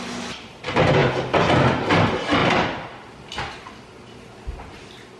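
Household knocking and clatter: a quick run of loud knocks and bangs for about two seconds starting a second in, then a few fainter knocks, like doors, drawers or dishes being handled.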